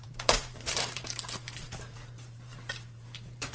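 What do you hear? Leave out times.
Gloved hands handling trading cards and clear plastic card holders.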